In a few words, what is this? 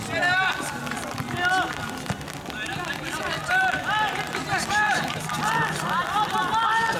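shouting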